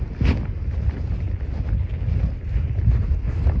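Wind buffeting the action-camera microphone, a gusty low rumble, with a brief knock about half a second in.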